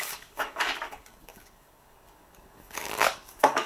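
A tarot deck riffle-shuffled by hand and bridged, the cards fluttering and cascading in short rustling bursts near the start and again near the end, with a quiet pause in between.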